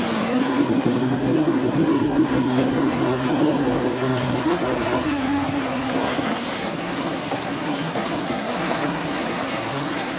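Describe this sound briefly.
Outboard motors of centre-console boats running at speed past, over the hiss of hull wash and waves.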